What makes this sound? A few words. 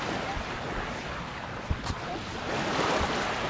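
sea waves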